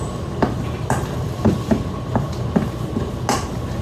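A mixing utensil knocking and scraping against a metal mixing bowl while stirring a thick ricotta and spinach filling. There are about seven sharp knocks at uneven spacing, the loudest near the end.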